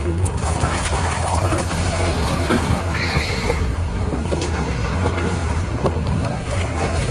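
Wind buffeting the microphone in a steady low rumble, over small lake waves lapping against the rocks, with a few light scuffs of shoes on stone and a brief high-pitched note about three and a half seconds in.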